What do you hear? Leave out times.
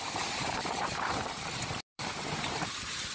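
Surf washing onto a sandy beach, with wind rumbling on the microphone and beachgoers' voices in the background.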